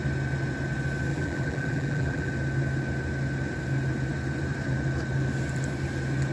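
Workshop machinery running steadily: a low hum with a steady high whine over a haze of noise. It cuts out for an instant near the end, then carries on.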